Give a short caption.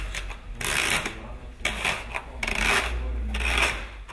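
Hands working a corrugated plastic conduit and a heating cable's lead: irregular rustling and rubbing scrapes.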